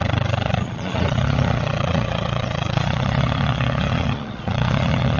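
Tractor engine running steadily with a low, even drone that briefly drops away twice, about half a second in and again near the end.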